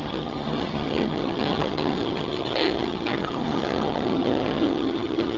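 Small hard wheels of a child's plastic swing car rolling over a wooden floor, a steady rumble with a few sharp clicks and knocks.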